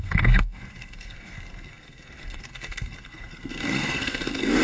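Sharp clattering knocks at the start, then a quieter stretch, then an enduro dirt bike's engine rising in revs near the end, its pitch wavering.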